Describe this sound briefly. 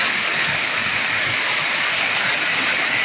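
Small waterfall pouring into a rocky stream pool: a steady rush of water.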